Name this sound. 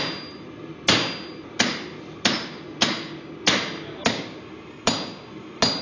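hammer on anvil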